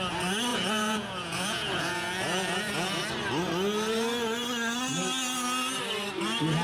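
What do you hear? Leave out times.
Small two-stroke gas engines of several 1/5-scale RC trucks racing, their pitches rising and falling constantly and overlapping one another.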